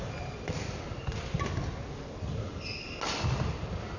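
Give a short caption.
Badminton rally.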